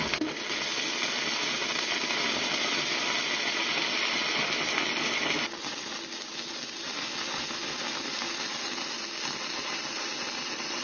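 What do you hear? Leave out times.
Electric arc welding: the steady crackle and sizzle of the arc on steel.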